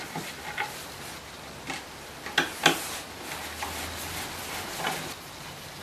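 Hand screwdriver working screws out of a chipboard cabinet: scattered faint clicks and scrapes of metal on screw heads and wood, with two sharper clicks about a third of a second apart near the middle.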